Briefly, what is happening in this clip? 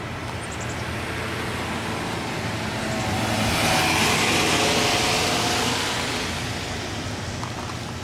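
Road traffic: a steady low hum.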